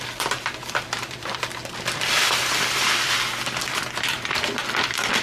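Dry coating crumbs poured from a paper packet into a plastic bag of raw chicken pieces: a hiss of sliding crumbs about one and a half to two and a half seconds in, with the plastic bag and paper packet crinkling throughout.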